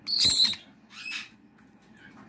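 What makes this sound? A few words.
parrot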